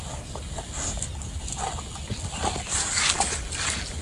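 A dog chewing on a small watermelon, with faint, irregular crunches and wet clicks as it bites into the rind.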